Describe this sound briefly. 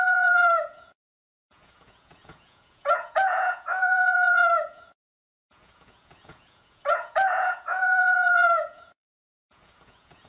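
A duck quacking in three rapid bouts of about eight loud quacks each.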